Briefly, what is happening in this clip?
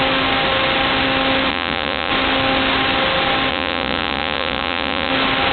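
Steady electrical hum over hiss.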